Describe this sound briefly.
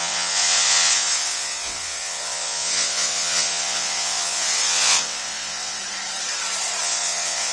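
Handheld hair dryer running steadily as it dries a dog's wet coat, the air rush and motor hum swelling and fading at times as the nozzle moves.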